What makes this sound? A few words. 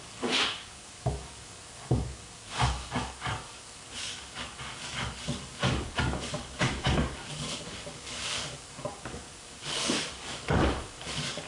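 cordless drill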